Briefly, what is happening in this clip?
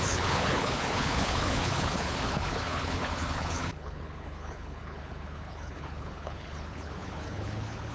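Four-wheel drive's engine running steadily under a loud rush and splash of water, as in a creek crossing.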